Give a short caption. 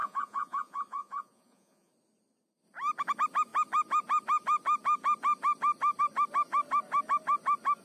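Zebra dove (perkutut) calling.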